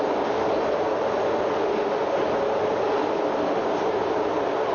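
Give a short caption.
Steady running noise heard inside a Kawasaki C151 MRT train car: wheels on the rails and the train's running gear making a dense, even din with no distinct tones or knocks.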